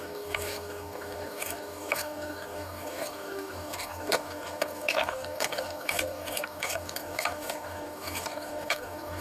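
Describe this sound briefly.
A machete blade chopping through a sheet of rockwool cubes and knocking on a wooden tabletop.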